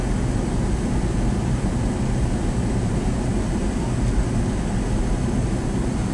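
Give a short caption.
Steady cabin roar inside a McDonnell Douglas DC-9-51 in flight, heard from a front-row window seat. It is a deep rush of airflow and the rear-mounted jet engines, with a faint high whine over it.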